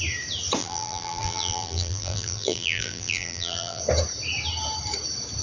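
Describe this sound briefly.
Birds calling over and over with short, falling chirps over a steady, high insect drone. Now and then comes a scrape or a sharp knock from a knife scraping rotten wood out of a cavity in a durian trunk.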